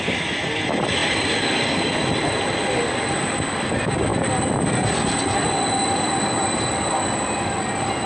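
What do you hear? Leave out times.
Edinburgh tram (CAF Urbos 3) running along the street, its wheels squealing on the rails with a steady high-pitched whine over rolling noise.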